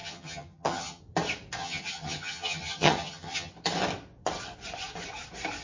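A spoon scraping and knocking against a pan, stirring sugar as it melts and darkens into caramel: repeated scraping strokes at an uneven pace, with a few sharper knocks.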